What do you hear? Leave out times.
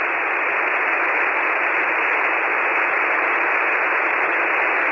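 Steady hiss of open-channel band noise from a ham radio transceiver receiving single sideband on the 40-metre band (7.188 MHz), with no station transmitting. It sounds thin and rushing, cut off below and above by the narrow SSB voice filter.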